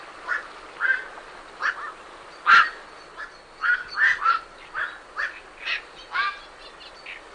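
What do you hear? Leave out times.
Black-crowned night herons calling as they leave their roost: short calls, one after another at irregular intervals and sometimes in quick runs, several birds at once. Behind them is a steady hiss from lake swell and a faint, steady high drone of cicadas and crickets.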